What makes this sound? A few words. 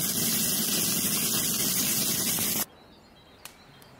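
hiss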